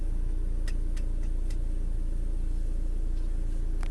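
Vehicle engine running, heard from inside the cab as a steady low rumble, with a few faint sharp clicks.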